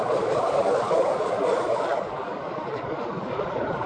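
Loud, steady jet noise from a USAF F-16 fighter flying past, easing slightly about two seconds in.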